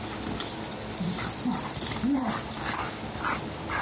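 A yellow Labrador retriever and a golden retriever play-wrestling, with three short, low-pitched dog vocal sounds between about one and two and a half seconds in, the last rising and falling, over faint scattered rustling.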